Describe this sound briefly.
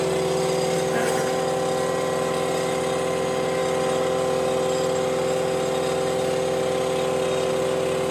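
Cat 289D3 skid steer's diesel engine running steadily, heard from inside the cab.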